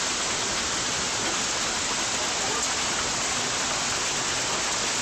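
Heavy hailstorm: marble-sized hailstones pouring down onto the yard, shrubs and path, a dense, steady hiss of countless small impacts.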